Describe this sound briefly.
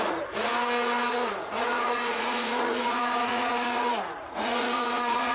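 Handheld immersion blender running in a bowl of lotion, its motor whining at a steady pitch as it mixes the batch.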